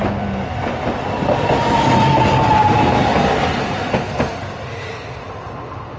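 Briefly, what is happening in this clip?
Level-crossing warning signal sounding steadily while Toden Arakawa Line trams pass.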